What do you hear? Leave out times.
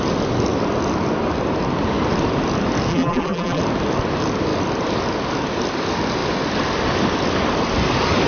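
Steady noise of breaking surf and wind on the microphone, continuous and unbroken.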